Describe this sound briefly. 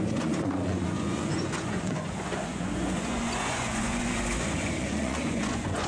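Truck engine running and revving unevenly as it works over rough, rutted dirt.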